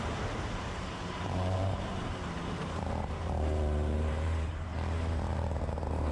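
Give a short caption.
Racing kart engine heard onboard, revving hard down the straights and dropping in pitch as it brakes for the corners.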